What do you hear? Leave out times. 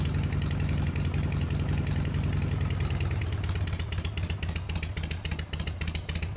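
1982 Harley-Davidson Shovelhead V-twin engine idling after a kick start. It runs at a fast idle.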